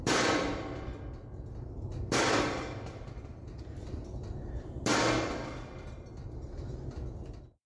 Sound effects > Objects / House appliances
METLImpt-Samsung Galaxy Smartphone, CU Hits, Thin, Cymbal Like Nicholas Judy TDC
Thin, cymbal-like metal hits.
hit, metal, cymbal, Phone-recording, thin